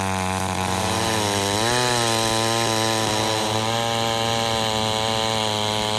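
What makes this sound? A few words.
chainsaw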